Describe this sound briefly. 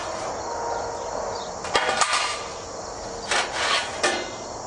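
Galvanized sheet-metal Best Nest Box panels being handled and fitted together by hand: irregular metallic clanks, clicks and rattles, some in quick clusters. A steady high chorus of insects runs underneath.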